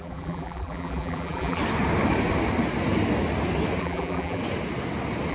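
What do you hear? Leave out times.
A South Western Railway electric multiple-unit train passing through the station at speed without stopping.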